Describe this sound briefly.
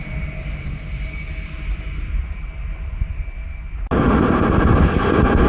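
Electric passenger trains on the rails.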